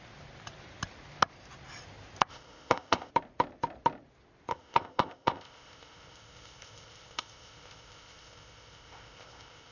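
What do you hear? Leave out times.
A knife chopping on a wooden board.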